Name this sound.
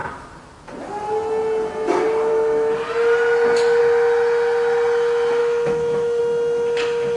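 car engine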